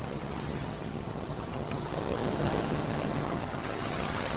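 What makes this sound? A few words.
surf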